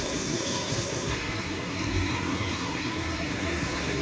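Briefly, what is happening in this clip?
Burnt upholstery fabric and foam being torn and pulled off a wooden divan by hand: continuous rustling, rubbing and ripping, with a few sharp knocks.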